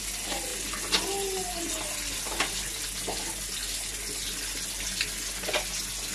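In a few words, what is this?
water tap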